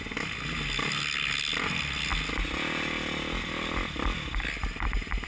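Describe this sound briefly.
Dirt bike engine revving up and falling back again and again as the rider accelerates and shifts, with wind rushing over the microphone and occasional knocks from the bumps.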